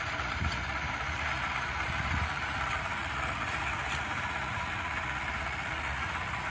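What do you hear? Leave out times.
BCS 622 reaper-binder's engine running steadily as the machine cuts wheat.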